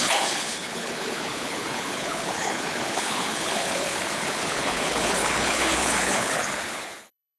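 City street traffic noise at a steady level, with a low rumble building up about four seconds in; it cuts off abruptly near the end.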